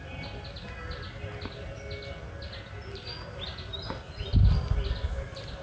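Small birds chirping, a steady run of short high chirps a couple of times a second. About four and a half seconds in there is one brief low thump.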